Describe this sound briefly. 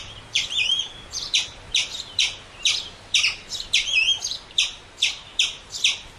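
Squirrel chirping.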